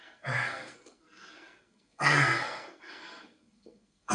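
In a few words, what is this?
breathing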